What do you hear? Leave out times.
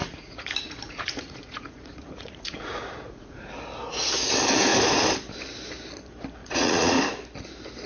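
Close-miked eating of ramen: several loud noodle slurps, constant chewing, and chopsticks clicking against a glass bowl.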